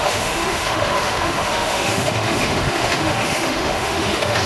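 Tractor engine running steadily while pulling a hay rake slowly along the swath, with a constant mechanical clatter from the rake.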